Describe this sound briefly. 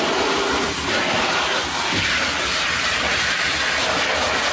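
Handheld shower spraying water onto a TPU-coated polyester dry bag and the tub floor, a steady hiss of falling water.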